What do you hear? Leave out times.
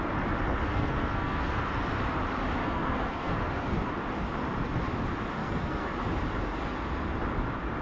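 Steady rush of wind and road noise from riding an electric scooter at speed, the wind buffeting the microphone and filling the low end.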